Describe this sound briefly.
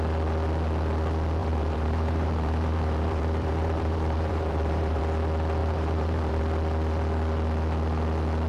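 Cessna 172's piston engine and propeller running steadily at takeoff power in the climb just after liftoff, heard from inside the cockpit.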